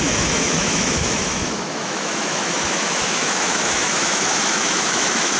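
Steady rush of a mountain stream's water running over rocks, with a slight dip in level about one and a half seconds in.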